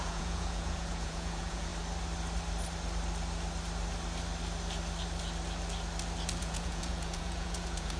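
A chihuahua's claws clicking on a wooden floor as it trots about, a quick run of light ticks in the second half, over a steady low hum.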